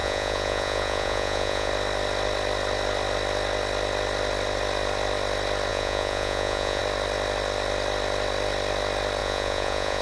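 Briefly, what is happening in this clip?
Woscher 802D portable electric tyre inflator's compressor running steadily as it pumps up a car tyre, a steady hum with many overtones. The tyre is mid-fill, its pressure climbing through the mid-20s PSI toward a 32 PSI auto-shutoff.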